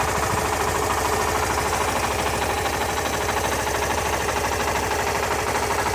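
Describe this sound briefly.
Suzuki RV125 Van Van's air-cooled single-cylinder four-stroke engine idling steadily.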